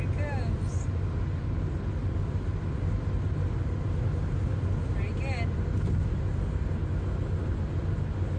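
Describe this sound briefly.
Steady low rumble of road and engine noise inside a car cruising at highway speed.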